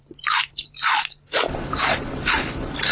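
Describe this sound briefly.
Close-miked ASMR eating sounds.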